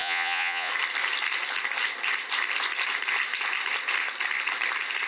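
Audience applauding, a dense steady patter of many hands clapping that starts abruptly, with a short whoop at the start.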